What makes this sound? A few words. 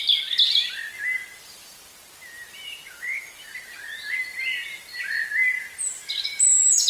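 bird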